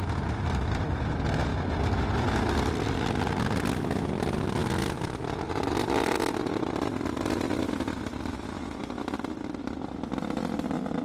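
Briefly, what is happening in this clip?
Delta IV Medium+ rocket's RS-68A main engine and four solid rocket boosters heard from miles away after liftoff: a deep rumble full of crackle.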